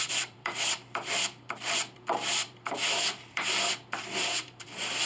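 Hand sanding with coarse sandpaper on a wooden block, rubbed back and forth over the wooden edge of a Steinway B piano case in even strokes, about two a second. The edge is being flattened to a true surface before new veneer is laid.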